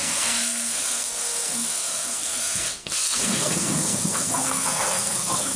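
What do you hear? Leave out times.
CNC plasma cutter torch hissing steadily as it cuts 3/16-inch steel plate.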